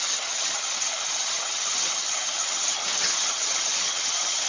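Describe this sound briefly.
Tenya Cut50 air plasma cutter cutting metal: a loud, steady hiss of the compressed-air plasma arc at the torch.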